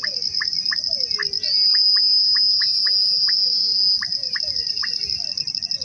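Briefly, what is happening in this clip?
A dusk chorus of calling animals at a pond. A continuous high-pitched insect trill runs throughout.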